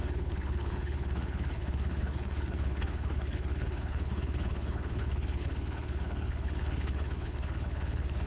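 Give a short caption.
2008 Polaris RZR 800's twin-cylinder engine idling steadily.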